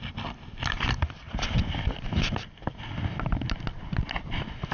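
Footsteps crunching on snow over frozen lake ice, about two steps a second, over a steady low rumble.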